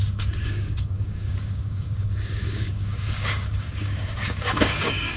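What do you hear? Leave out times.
Hand work on the air dryer's mounting bolts: scattered light metallic clicks and knocks with some scraping and rustling, over a steady low hum.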